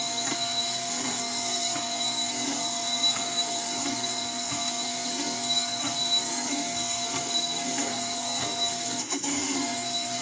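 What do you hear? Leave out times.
Printrbot Simple Metal 3D printer printing, its motors giving a steady whine.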